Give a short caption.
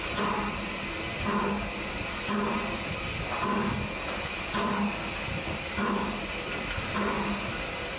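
A small 0-4-0T saddle-tank steam locomotive hissing steam.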